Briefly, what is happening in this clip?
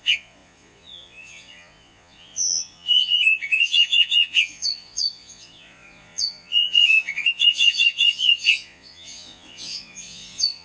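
Oriental magpie-robin (kacer poci) singing loud phrases of rapid chattering notes and whistles.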